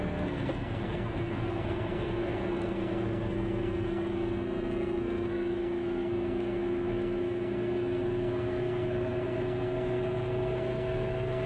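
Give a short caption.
Car engine and tyre-on-road noise heard from inside the cabin while driving.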